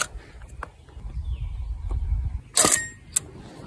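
Mamiya RB67 medium-format camera being worked by hand: a sharp click as the shutter is released right at the start, then handling rumble and a second, louder brief mechanical clack just under three seconds in.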